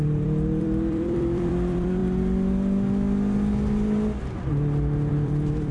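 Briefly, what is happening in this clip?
1989 MK2 VW Golf GTI's 8-valve four-cylinder engine pulling up through a gear, its note rising steadily.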